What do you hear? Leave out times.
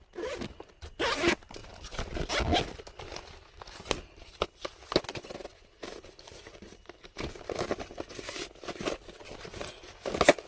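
Olive nylon rain gear being handled and rummaged through, giving irregular rustles, scrapes and zipper-like rasps.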